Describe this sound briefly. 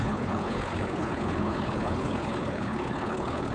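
A vehicle engine running at a steady speed.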